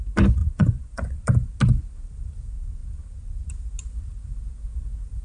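Five keystrokes on a computer keyboard, about a third of a second apart, typing a short word, then two faint clicks near the end, over a low steady hum.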